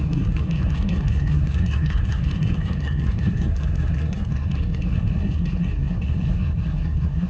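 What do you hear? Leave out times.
Dodge Dakota R/T's 410 stroker V8 idling steadily, warming up after a cold start, with a deep, even exhaust note.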